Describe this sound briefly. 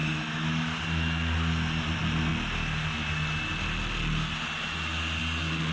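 Electric random orbital sander running steadily against a fiberglass boat hull, sanding down epoxy fairing compound: a constant motor hum with a high whine over it.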